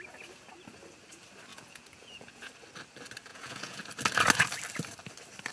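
Quail moving about on sand and cardboard: light pattering and scratching steps with a few faint chirps. A louder scuffling noise lasts about half a second a little past four seconds in.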